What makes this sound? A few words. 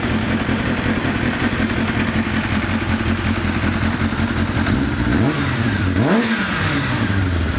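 motorcycle engine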